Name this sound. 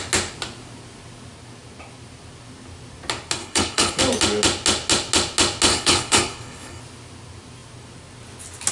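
stand mixer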